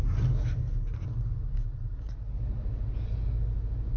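Engine and exhaust of a 1977 Ford pickup running in a steady low drone, heard from inside the cab while driving on the road.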